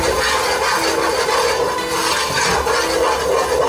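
Wire whisk scraping repeatedly against the bottom of a stainless steel pot as flour is whisked into melted butter and onions to make a roux. A sharp knock right at the start.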